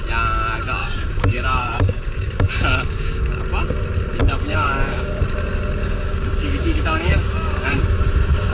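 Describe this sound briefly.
A small boat's outboard motor running steadily as the boat travels along the river, with sharp knocks from the hull striking the water.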